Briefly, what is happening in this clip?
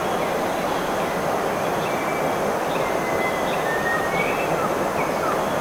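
Rainforest ambience.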